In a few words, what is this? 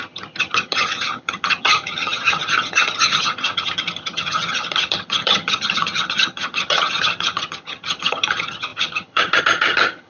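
spoon stirring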